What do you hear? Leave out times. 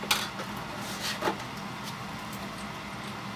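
Small handheld electric fan running with a steady low hum, broken by a few sharp clicks.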